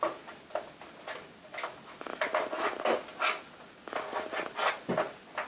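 Plastic side panel of a Kyocera laser printer being worked off by hand: an irregular run of small clicks and knocks as its snap catches are pried loose, the loudest about three seconds in.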